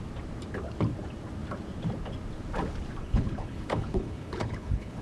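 Irregular light knocks and taps as a flounder is handled and held flat on a fish measuring board, over steady low background noise.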